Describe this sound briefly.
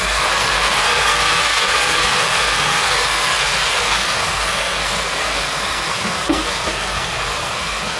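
Eggplant and vegetables sizzling steadily in a stainless steel pot, stirred with a wooden spatula.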